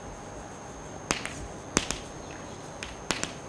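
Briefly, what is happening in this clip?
Chalk clicking and tapping against a blackboard while writing.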